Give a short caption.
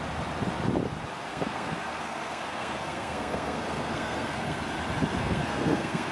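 Steady outdoor road-traffic noise, with repeated gusts of wind buffeting the microphone.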